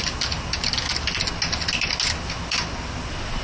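Computer keyboard typing: a quick, uneven run of keystrokes for about three seconds, ending with a single louder keystroke.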